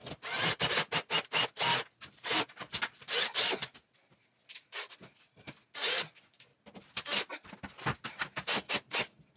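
Irregular rubbing and scraping strokes, several a second with a few short pauses.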